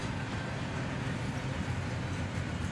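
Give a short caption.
Double-stack container train of intermodal well cars rolling past close by: a steady rumble and rattle of steel wheels on the rails.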